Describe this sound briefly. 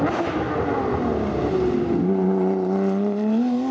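Rally cars driven flat out on a special stage.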